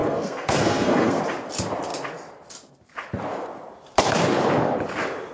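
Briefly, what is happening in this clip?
Rifle shots on a shooting range.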